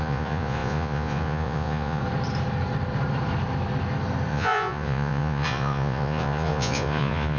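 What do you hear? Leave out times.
Heavy diesel machinery on a construction barge, the crane working to pull steel beams, running loud and steady with a deep rumble and a steady droning tone.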